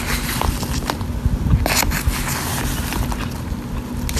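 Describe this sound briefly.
Plastic spoon scraping and digging through a pan of oven-baked cornstarch chunks: dry scrapes and crunches in irregular bursts.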